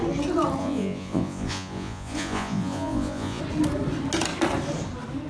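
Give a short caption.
Children's voices chattering in a room, mixed with the clicks and knocks of objects handled on a table.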